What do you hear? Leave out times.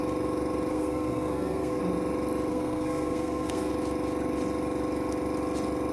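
Steady electric hum of a small motor running continuously at one constant pitch, with light clicks of paper being handled over it.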